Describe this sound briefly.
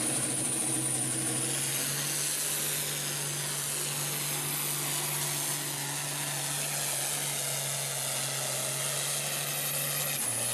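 International 966 Turbo tractor's turbocharged diesel running hard under full load while pulling a sled, with a high whine over the engine note.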